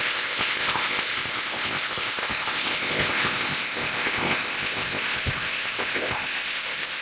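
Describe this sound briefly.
Sliced onions sizzling in hot oil in a kadai as they fry in the tempering, with a steady crackling hiss while a spatula stirs them.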